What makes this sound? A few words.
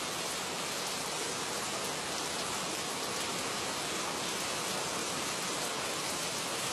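hiss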